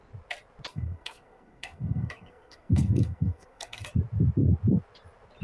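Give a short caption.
Computer keyboard being typed on.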